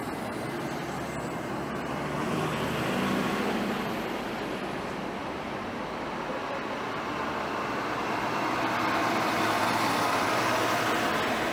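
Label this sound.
vehicles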